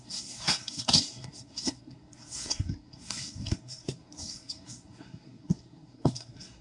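Folding pocket knife cutting through the packing tape of a cardboard shipping box, with scattered scrapes, clicks and cardboard rustling.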